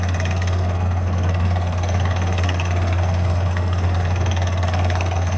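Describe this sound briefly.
Drilling rig's 6-inch down-the-hole air hammer pounding a 9-inch bit through rock: a fast, steady hammering over the low drone of the rig's engine and its 900 CFM air compressor.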